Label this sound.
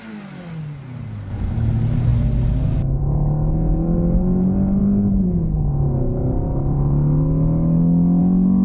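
car engine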